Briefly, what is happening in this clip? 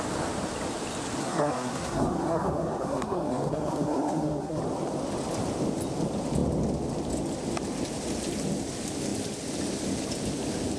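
Heavy rain falling steadily in a thunderstorm.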